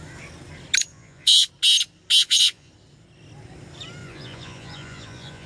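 Black francolin calling: a quick series of five harsh, grating notes about half a second in, the first short and the last two close together. Faint chirps of small birds are heard before and after.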